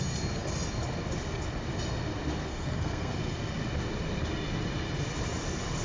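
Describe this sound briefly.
Amtrak passenger coaches passing close at speed.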